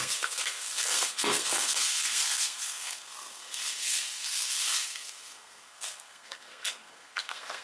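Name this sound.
plastic wrap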